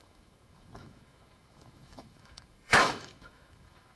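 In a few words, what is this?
shotgun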